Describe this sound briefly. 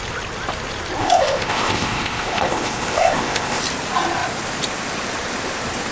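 Wood fire crackling under a steaming wok, with scattered pops and clicks over a steady hiss.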